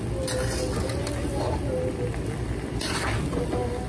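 Metal spoon stirring and scraping fried rice around a hot wok, the rice sizzling, with a sharp clank of the spoon against the pan about three seconds in.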